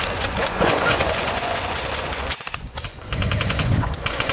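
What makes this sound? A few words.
airsoft gun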